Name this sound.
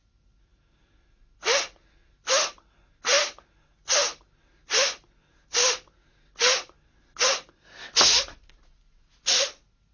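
breathing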